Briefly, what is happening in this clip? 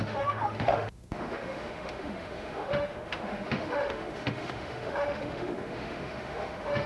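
Indistinct voices of people talking outdoors, no words clear.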